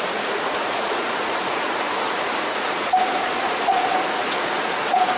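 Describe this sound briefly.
Steady rain falling.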